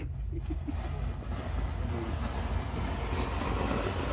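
Ground fountain firework (anar) hissing steadily as it sprays sparks. It starts about half a second in, just after being lit, and grows louder as the fountain builds.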